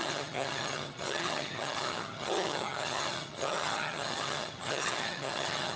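Plate-loaded leg press worked through fast repetitions: a continuous rasping sound that swells and dips about once a second with each stroke of the sled.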